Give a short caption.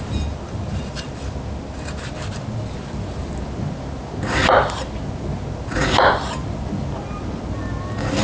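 Small kitchen knife slicing through fresh strawberries on a wooden cutting board.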